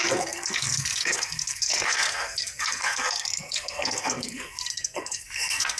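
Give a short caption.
Hot oil sizzling and crackling in a steel kadhai as fried green-chili pakoras are lifted out with a slotted steel spoon. A few knocks of the spoon against the pan come through.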